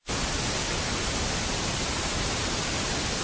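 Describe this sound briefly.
Television static.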